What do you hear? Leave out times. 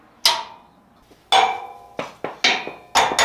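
Metal clanks and clicks as a locking clamp and a steel square are set on a steel bracket.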